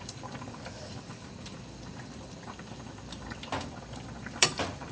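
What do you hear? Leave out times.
Coconut-milk fish stew simmering in a metal pot with a steady bubbling hiss. A metal ladle clinks sharply against the pot several times as it is stirred.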